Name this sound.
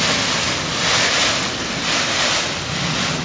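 plastic sheeting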